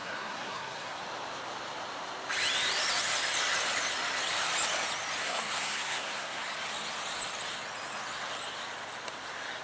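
Electric 4WD RC off-road buggies racing: high motor and gear whines that rise and fall in pitch as they accelerate and pass, starting abruptly about two and a half seconds in and fading near the end, over a steady hiss.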